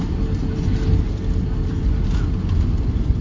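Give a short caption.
Airbus A320 landing, heard from inside the cabin.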